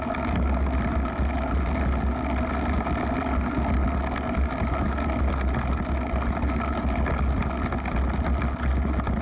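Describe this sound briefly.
A mountain bike ridden along a grassy trail through tall prairie grass: tyres rolling through grass, with wind rumbling on the action camera's microphone.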